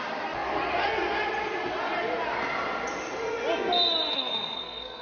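Futsal ball being kicked and bouncing on a hard indoor court, with voices calling out and echoing in the hall. A steady high whistle sounds for about two seconds near the end.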